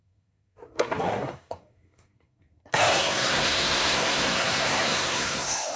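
Electric mitre saw cutting through a timber board. A short burst of motor sound comes about half a second in; then the saw starts again and runs loud and steady through the cut for about three seconds, easing off near the end as the cut finishes.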